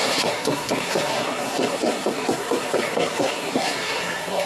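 Rhythmic wet slapping and squelching of hands working raw chicken pieces and flour in a stainless steel bowl, about four slaps a second, easing off about three and a half seconds in.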